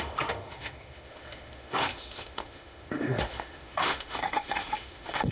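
Cut pine stakes knocking and clattering against each other as they are picked up and handled: a series of separate sharp wooden clacks, some with a brief ring.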